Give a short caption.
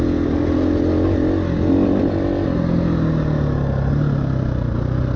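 2018 KTM 350 EXC-F's single-cylinder four-stroke engine revving up and down over and over as the dirt bike is ridden, its pitch rising and falling as the throttle is opened and closed.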